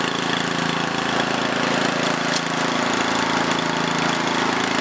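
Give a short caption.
Walk-behind brush hog's engine running steadily under load as it mows through tall grass and weeds.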